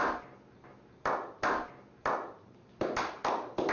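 A slow clap by a small group: single hand claps with a short echoing tail, about a second apart at first, then quickening about three seconds in into faster, building applause.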